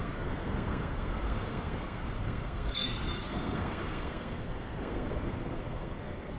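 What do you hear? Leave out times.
Steady wind rush and low rumble on an action camera's microphone while cycling.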